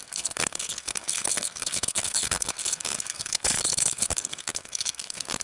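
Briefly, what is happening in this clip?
Duct tape being pulled off the roll and torn into strips, a dense crackling run of clicks, with small knocks from plywood boards being handled and taped into place.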